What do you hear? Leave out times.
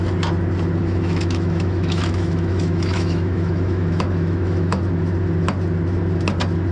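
Farm machine's diesel engine running at a steady speed throughout.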